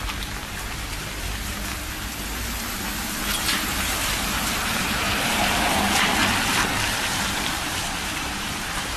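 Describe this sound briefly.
Steady rain falling, with scattered drops ticking close by. A car passes on the wet road.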